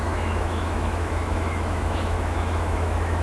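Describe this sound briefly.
Steady low rumble of an Airbus A350-941's Rolls-Royce Trent XWB engines at idle as the airliner taxis, heard at a distance, with a few faint high chirps.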